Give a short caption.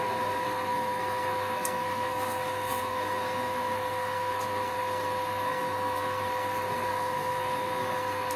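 Steady electrical hum with a constant whine, unchanging throughout, and a few faint clicks.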